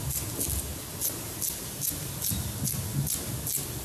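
Fingers pinching and lifting off honey-coated facial skin in a face massage, making short crisp clicks in a steady rhythm, about two or three a second.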